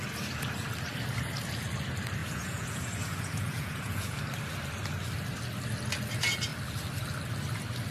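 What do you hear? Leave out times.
Water trickling and splashing steadily from a tiered garden fountain.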